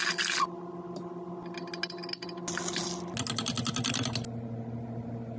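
A fork whisking batter in a stainless steel bowl: a quick run of sharp metal-on-metal clicks, about ten a second, lasting about a second midway through. It follows a brief splashy burst at the start as buttermilk is poured in. A faint steady hum runs underneath.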